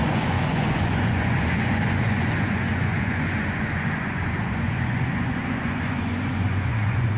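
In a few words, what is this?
sprinkler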